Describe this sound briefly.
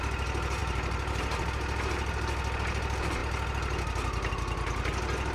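Wood-Mizer LT40 sawmill's engine running steadily.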